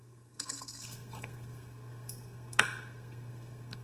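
Mango nectar poured from a shot glass into a plastic shaker cup, a liquid splashing and dripping sound, over a steady low hum. A single sharp knock about three seconds in.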